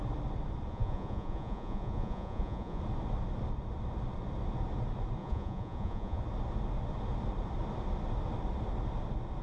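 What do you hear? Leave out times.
Inside the cabin of an Audi S4 driving on a snow-covered road: a steady low rumble of tyre and road noise. Under it.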